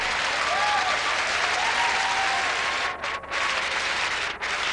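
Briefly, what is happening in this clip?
Theatre audience applauding after a punchline, with a few voices calling out over the clapping.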